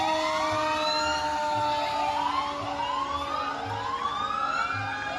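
Fire engine sirens sounding: one siren sweeps up in pitch about once a second, over a steady siren tone that slowly sinks in pitch.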